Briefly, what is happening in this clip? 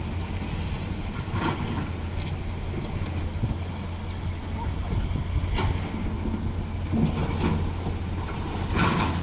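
Diesel engine of a heavily loaded Mitsubishi Canter dump truck running steadily under load as it crawls through a river.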